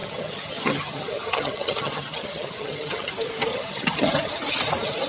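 Electric motor and gearbox of a Reely Free Men RC rock crawler whining steadily as it crawls over rocks, with scattered clicks and knocks of tyres and chassis on stone. The whine drops away a little past the middle, and the knocks are loudest near the end.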